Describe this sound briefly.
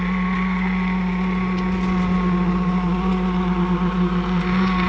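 Concrete-pouring machinery running steadily.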